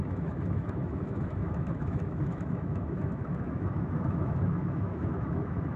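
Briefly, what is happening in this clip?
Car driving along a road: steady road and engine noise heard from inside the cabin.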